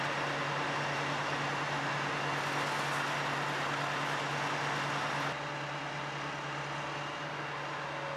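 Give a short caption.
Steady running of a mobile crane's diesel engine during a lift, a constant hum under a wash of machinery noise.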